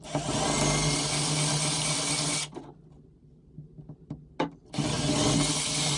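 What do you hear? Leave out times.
Cordless drill with a 3/16-inch bit widening pilot holes in drywall for wall anchors. It runs in five separate bursts.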